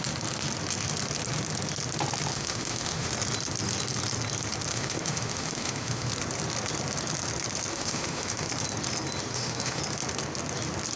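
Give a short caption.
Meat-filled gözleme dough frying in a hot nonstick pan: a steady sizzle with scattered small crackles and a few sharper pops.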